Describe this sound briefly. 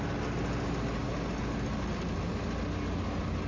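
Heavy farm machinery running steadily: a Case 435 skid steer's diesel engine and a belt conveyor loading silage into a trailer, a constant low engine drone.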